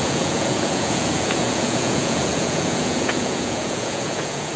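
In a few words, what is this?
flowing water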